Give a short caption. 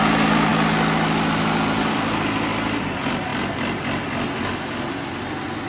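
Mahindra Arjun 555 tractor's diesel engine, fitted with an aftermarket turbo, running steadily while pulling a 13-tine cultivator through plowed soil.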